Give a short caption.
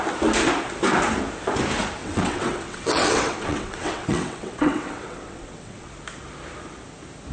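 Footsteps on an old bare wooden floor strewn with debris.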